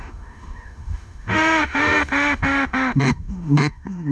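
Duck call blown by a hunter: a cadence of about five evenly spaced quacks, then two sharp notes that drop steeply in pitch.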